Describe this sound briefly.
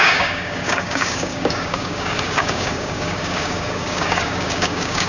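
Gear being handled in a service van.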